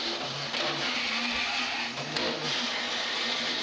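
Battery-powered walking mechanism of a 1962 Ideal Gaylord basset hound toy running, its motor and gears whirring steadily. Two sharp clicks come about a second and a half apart as the mechanism cycles.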